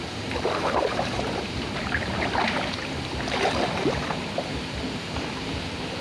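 Kayak paddle strokes in calm river water: the blade dipping and pulling with splashes and drips, three strokes about a second and a half apart, then quieter as the boat glides.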